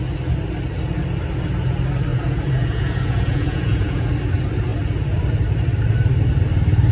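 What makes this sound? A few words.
engine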